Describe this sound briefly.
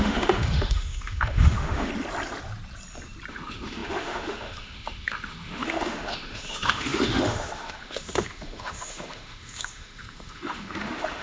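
Kayak paddle strokes swishing and splashing through river water at intervals, with birds singing in the trees: repeated short high chirps and a few brief trills.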